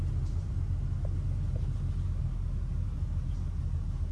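Steady low rumble of a moving school bus, engine and road noise heard from inside the bus cabin.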